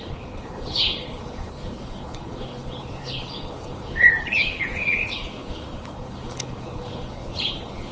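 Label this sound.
bird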